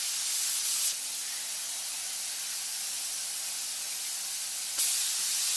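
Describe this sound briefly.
Steady hiss of hot air blowing from the nozzle of a HIGHTEX S701 hot-air seam welding machine.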